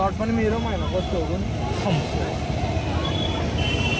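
People talking in the background over a steady low rumble, with the voices fading after about two seconds and a thin high tone sounding near the end.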